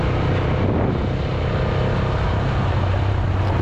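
Vehicle engine and road noise: a steady, even drone while driving along at constant speed.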